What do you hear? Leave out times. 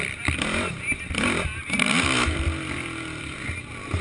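Racing quad (ATV) engine revving up and down as the throttle is worked, heard from the rider's helmet, with wind noise on the microphone and frequent short knocks from the rough track.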